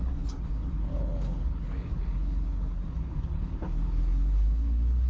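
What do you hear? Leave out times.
Porsche Cayman race car's engine heard from inside the cabin, with a deep rumble throughout; its pitch rises and falls several times as the throttle is applied and eased off.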